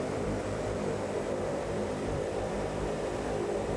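De Havilland Canada Dash 8-200's twin Pratt & Whitney Canada PW123 turboprop engines and propellers running steadily while taxiing, heard from inside the cockpit as an even drone with a steady propeller hum.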